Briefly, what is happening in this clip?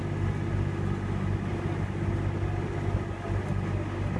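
Engine of a holiday ride train running steadily, a constant low drone with no change in speed.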